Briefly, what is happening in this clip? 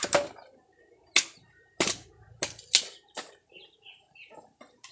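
Bolo knife chopping and splitting bamboo into firewood.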